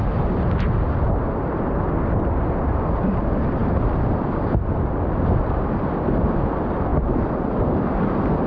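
Whitewater rapid rushing loudly and steadily around a kayak in the middle of the run, with spray splashing over the bow and onto the camera.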